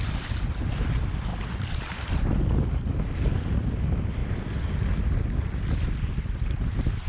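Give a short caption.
Sea wind rumbling on the microphone, with small waves washing against the rocky shore now and then.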